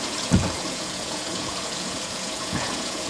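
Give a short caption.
Steady rush of running water.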